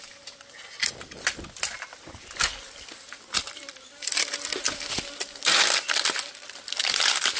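Footsteps crunching through dry leaf litter and twigs on rocky ground: bouts of rustling and crackling with scattered snaps and clicks, louder in the second half.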